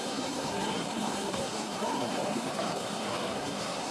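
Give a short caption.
Bench grinder running with a steady hum while its wire wheel scrubs the rust off a rusty steel mill file pressed against it: a continuous scratchy hiss of wire bristles on metal.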